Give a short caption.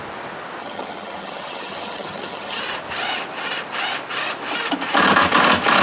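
Cordless DeWalt drill-driver driving screws into wooden porch railing.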